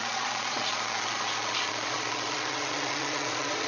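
Steady electric hum with a low buzz and a light hiss from a running aquarium-style air pump that aerates deep-water-culture hydroponic reservoirs.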